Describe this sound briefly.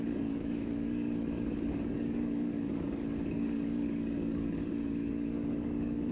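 Enduro motorcycle engine running at a steady pace while riding.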